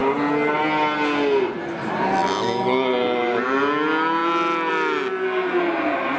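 Calves mooing: several long calls one after another, partly overlapping, the longest and loudest about three to five seconds in.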